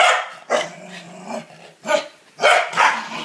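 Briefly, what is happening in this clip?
Welsh corgi puppy barking and growling at a toilet bowl brush it is attacking.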